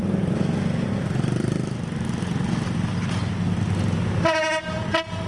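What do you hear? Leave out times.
EMD CC 205 diesel-electric locomotive hauling a coal train, its engine running with a steady low rumble as it approaches.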